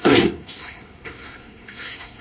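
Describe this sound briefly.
Spoon mixing a moist boiled-corn and spice filling in a steel bowl: faint, irregular wet squelches and scrapes.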